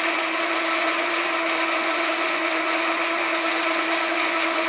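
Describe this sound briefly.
A motor-driven machine spins up and runs at a steady pitch under a continuous abrasive rubbing.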